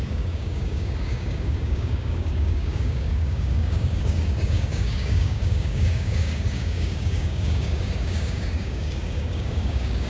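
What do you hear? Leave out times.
CN double-stack container freight train rolling past at close range: a steady low rumble of wheels on rail, with a few faint clicks.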